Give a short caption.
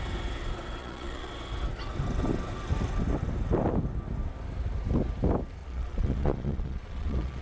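Metal knocks and clanks as hoses and pipe couplings are handled and fitted at a tanker's pump outlet, over a steady low rumble.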